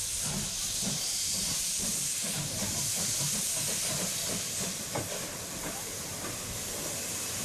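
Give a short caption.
Steam locomotive close by, hissing steam loudly throughout.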